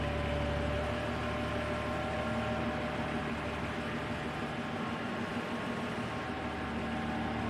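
TCM forklift's engine running steadily at low speed as the truck creeps forward, with a steady whine over it.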